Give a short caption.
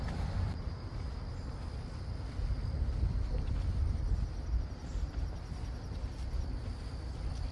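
Insects trilling steadily at a high pitch in fast, even pulses, over a low rumble.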